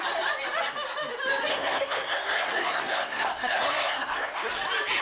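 An audience of many people laughing and chattering together.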